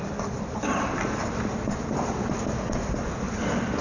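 Marker pen writing on paper: a soft scratching that starts about a second in, with a few short taps in the second half as the letters are stroked out.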